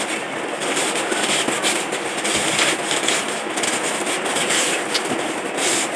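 Bubble wrap and plastic film crinkling and crackling as they are pulled and torn away from a package by hand, a dense run of small sharp crackles throughout.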